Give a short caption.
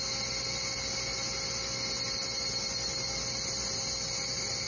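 Steady mechanical hum and whine of the Mount Shosha ropeway station machinery, over a constant high buzz of insects.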